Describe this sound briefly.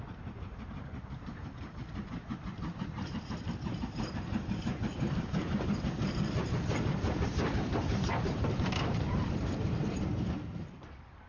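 LMS Stanier 8F 2-8-0 steam locomotive approaching and passing close by with a regular rhythmic beat that grows steadily louder.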